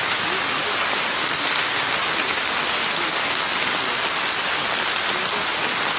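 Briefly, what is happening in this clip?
Steady rain falling, an even hiss of many drops that holds without a break, with an occasional single louder drop.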